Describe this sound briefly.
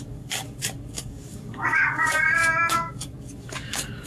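A domestic cat meowing.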